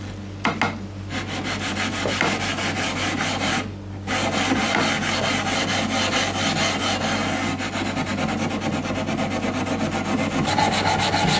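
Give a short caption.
Hand-sanding a stainless steel knife blade with sandpaper wrapped around a block.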